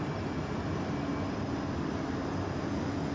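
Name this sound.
streetcar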